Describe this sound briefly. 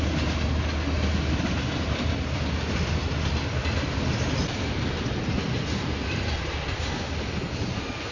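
Freight train of enclosed autorack cars rolling past close by, its steel wheels rumbling and clicking on the rails.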